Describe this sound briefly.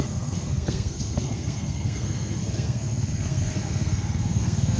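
Steady low rumble of a running motor, growing louder through the clip.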